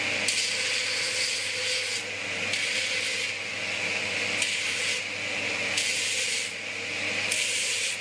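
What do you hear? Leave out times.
Belt grinder running with a steady motor hum, a piece of steel pressed against the belt in repeated passes: a loud hissing grind that breaks off for a moment each time the steel is lifted off.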